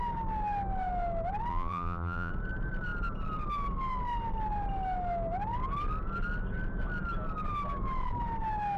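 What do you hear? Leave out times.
Fire engine siren on a wail.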